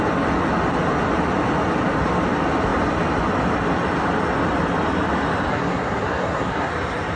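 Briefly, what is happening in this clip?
Steady airliner cabin noise as heard from a window seat.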